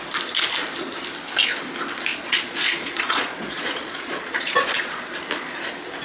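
Two people eating rice and curry with their fingers: chewing, wet lip smacks and fingers working rice on the plates, heard as an irregular string of short clicks, the loudest about four and a half seconds in.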